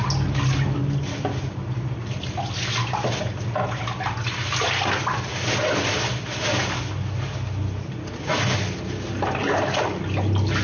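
Water splashing and dripping in a concrete washing sink as zucchini are rinsed by hand and put into a plastic bag, with the bag rustling; the sound comes in short uneven bursts.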